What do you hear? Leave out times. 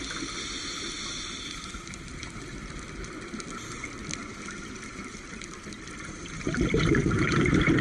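Scuba regulator breathing underwater, heard through the camera housing.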